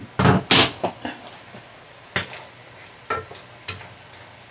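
A stainless steel kettle set down with a loud clunk on a glass-top electric stove, followed by scattered light knocks of a wooden spoon stirring in a metal pan.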